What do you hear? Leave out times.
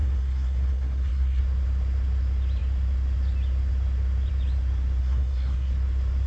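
Dump truck's diesel engine idling with a steady low rumble.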